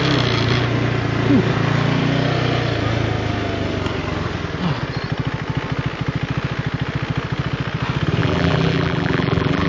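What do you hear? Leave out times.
KTM 390 Adventure's single-cylinder engine ticking over.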